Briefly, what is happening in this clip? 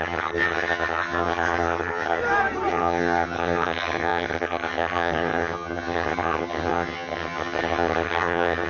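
A crowd of men in a heated argument, many voices talking and shouting over one another without a break.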